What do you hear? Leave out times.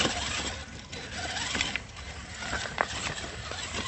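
Traxxas TRX-4 RC rock crawler driving over loose rocks: short spurts of electric motor and gear whine, with tyres and body scraping and clattering on stone.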